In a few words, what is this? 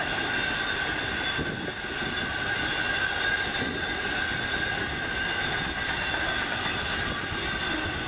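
freight train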